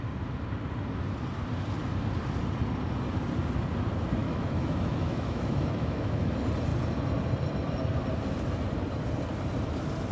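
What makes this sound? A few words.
steam train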